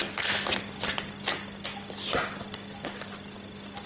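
A deck of tarot cards shuffled by hand: a string of short, irregular card snaps and slaps, with one louder slap a little past the middle.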